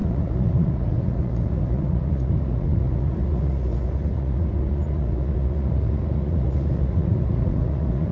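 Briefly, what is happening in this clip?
Maruti Suzuki Baleno under way, heard from inside the cabin: a steady low rumble of engine and road noise.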